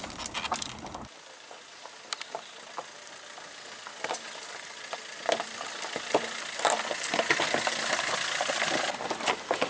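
Maruti Suzuki S-Cross diesel crossover crawling over a rocky dirt track: tyres crunching and popping on loose stones, with the engine running low underneath. The crunching grows louder about five and a half seconds in as the car passes close by. A low rumble at the very start cuts off after about a second and a half.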